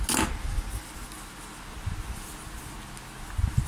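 A single sharp snip of scissors cutting a strand of crochet yarn, about a third of a second in. Then quiet room tone with a faint soft knock near the end.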